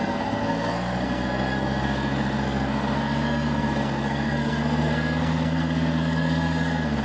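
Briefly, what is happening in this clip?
Kubota BX compact tractor's diesel engine cranked on its starter after running out of fuel.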